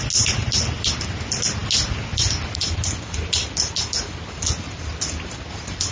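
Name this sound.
dripping water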